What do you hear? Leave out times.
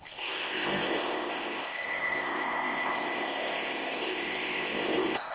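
Soapy water splashing and dripping as an alloy wheel is scrubbed with a sponge and a small brush, in many quick scratchy strokes.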